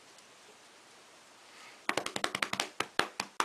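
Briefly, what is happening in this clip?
Hands drumming rapid slaps on a cat's back and sides like bongos.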